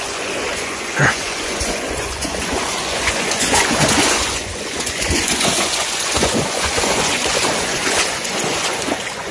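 Wind on the microphone and lake water lapping at the shore, with a dog splashing as it wades into the water in the second half. A short sharp sound about half a second in.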